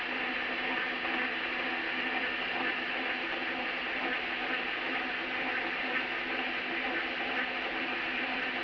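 Metal lathe running steadily in reverse, its chuck spinning as it turns a steel socket.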